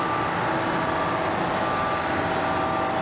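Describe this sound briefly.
Heavy diesel construction machinery running with a steady low drone.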